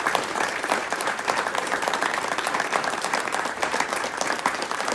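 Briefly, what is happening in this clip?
Audience standing and applauding, dense sustained clapping throughout.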